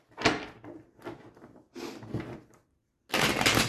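A deck of tarot cards shuffled by hand in four short bursts of riffling and sliding, the last one, near the end, the loudest and longest.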